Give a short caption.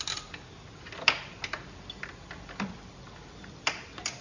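Hand ratchet wrench clicking as it turns a bolt on an alternator mount in an engine bay. A few separate clicks and knocks come first.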